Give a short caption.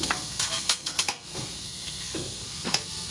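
Steak, scallops and chicken breasts sizzling on a hibachi steel griddle, a steady hiss.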